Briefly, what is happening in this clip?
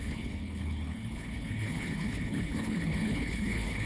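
Sportfishing boat's engines running steadily, a low rumble, with water rushing along the hull.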